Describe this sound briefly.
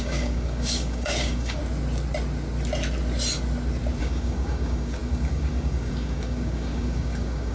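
Eating at a table: scattered sharp clicks and light clinks of plates and utensils.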